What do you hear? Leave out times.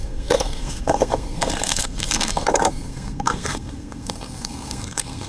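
Handling of a small plastic stove case and a folding metal backpacking stove: a string of sharp clicks and short rattles as the case is opened, the stove taken out and its pot supports unfolded.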